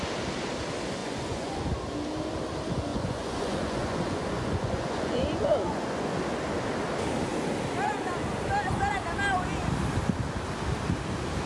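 Ocean surf breaking and washing up the beach, with wind on the microphone.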